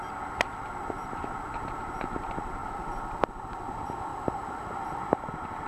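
Hunter Lexington ceiling fan running: a steady hiss with a few sharp clicks scattered through it.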